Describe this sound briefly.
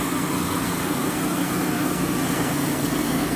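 Wood-Mizer LT35 portable bandsaw mill running steadily, its engine driving the band blade through a wide log.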